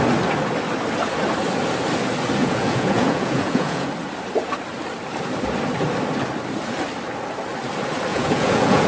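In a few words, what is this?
ocean waves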